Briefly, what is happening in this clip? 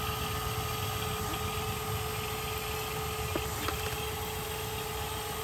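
Small electric gear motors of a remote-control toy excavator whining as it drives its tracks and works its arm, in runs that stop and start and change pitch as different motors take over.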